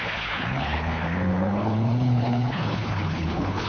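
Ford Sierra rally car accelerating hard on a loose gravel stage. A hiss of tyres on gravel comes first, then the engine note climbs steadily for about two seconds and drops sharply near the three-second mark.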